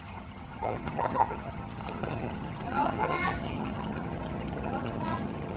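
Young children's voices calling out in a swimming pool: a few short, high, wavering cries about one, three and five seconds in, over a steady low hum.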